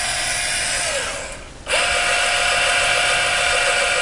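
Electric motor whine from the Talaria XXX's motor spinning the lifted rear wheel while the new controller calibrates its position sensors. The whine drops in pitch and dies away about one and a half seconds in, then a steady whine starts again abruptly near two seconds.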